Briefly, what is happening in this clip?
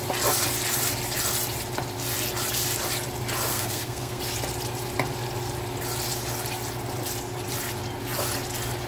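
Palm-oil tomato stew base frying in a pan with a steady sizzle while a wooden spatula stirs flaked fish through it, scraping and clicking against the pan. A steady low hum runs underneath.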